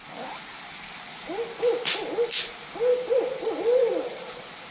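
An owl hooting in two rapid runs of short, rising-and-falling hoots, the second run starting about three seconds in. Two sharp clicks come in the middle of the first run.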